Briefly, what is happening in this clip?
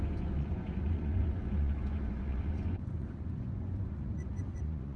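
A canal tour boat's motor runs steadily, a low drone.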